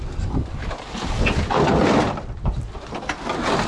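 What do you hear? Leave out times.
Tin sheets being lifted and dragged, scraping and rattling in two bursts.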